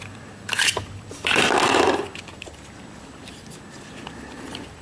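Plastic casing of a laptop power adapter being pulled apart by hand, its tape peeling away: two short bursts of crackling about a second and two seconds in, then faint clicks of handling.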